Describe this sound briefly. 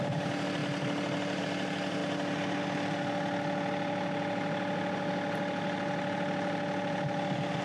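John Deere 2038R compact tractor's three-cylinder diesel engine running steadily at about 1500 RPM while powering the 270B backhoe's hydraulics, with a few light knocks.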